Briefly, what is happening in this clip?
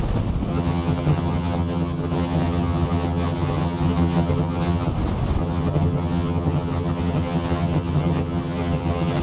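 Steady wind rush over a hood-mounted GoPro's microphone as a 2014 Ford Mustang GT cruises at highway speed, with deep road and drivetrain rumble underneath.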